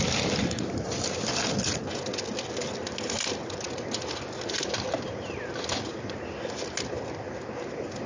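Dry twigs snapping as they are broken by hand, a few sharp cracks among the soft crackle of a small fire of dry leaves and sticks.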